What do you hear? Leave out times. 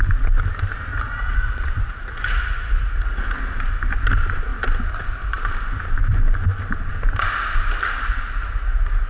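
Low rumbling motion and wind noise on a helmet-mounted action camera as a hockey player skates, broken by several sharp clacks of sticks and puck.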